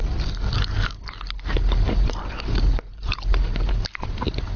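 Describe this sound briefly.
Close-miked biting and chewing of a chunk of dry loess clay: dense, constant crunching and crackling, over a steady low hum.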